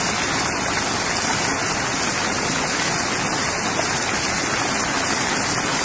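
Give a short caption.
Steady rain, an even hiss heaviest in the high end, with no single drops standing out.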